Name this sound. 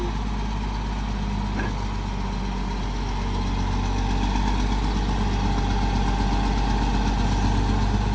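chainsaw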